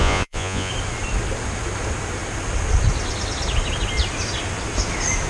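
Small birds chirping in short rising and falling notes from about halfway in, over a steady rush of flowing river water. The sound drops out for a split second just after the start.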